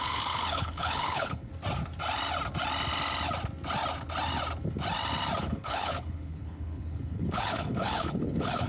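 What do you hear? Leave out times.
The pump of a portable hydraulic track pin press, running under load as the ram pushes a pin out of a dozer track link.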